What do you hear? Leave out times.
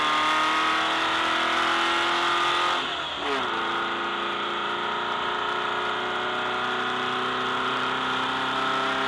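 VW race car's engine heard from on board.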